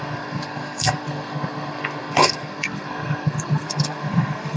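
A few sharp clicks and small ticks of cracked iPad 2 digitizer glass being pried up and picked off the frame, the loudest about two and a half seconds in, over a faint steady low hum.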